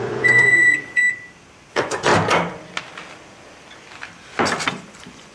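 GE countertop microwave oven humming, then shutting off about half a second in: the hum winds down as a single high beep sounds. A few clicks and clacks follow as the door is unlatched and swung open, and another click near the end as the crinkled aluminium foil is handled.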